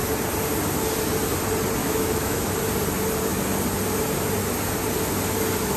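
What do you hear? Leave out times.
Automatic tunnel car wash running: high-pressure water jets spraying the car's sides and wheels, a steady hiss over a constant machine hum.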